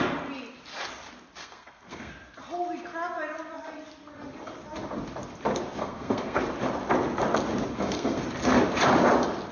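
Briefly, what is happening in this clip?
Wooden boards and clamps knocked and set down on a wooden workbench while an aluminum sheet is bent, giving a string of separate thumps and bangs.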